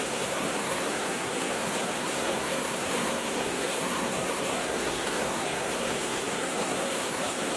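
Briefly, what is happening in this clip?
Waterfall.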